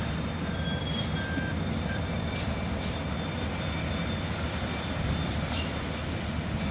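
Diesel locomotive running at low throttle as it rolls slowly past, a steady low rumble with a few brief high squeals.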